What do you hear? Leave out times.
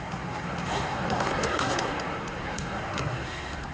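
Plastic pry picks working under the display of a Samsung Galaxy Tab A 10.1 (2016), the screen's adhesive separating with soft scraping and crackle as it lifts from the frame. A few sharp clicks of plastic tool against the frame.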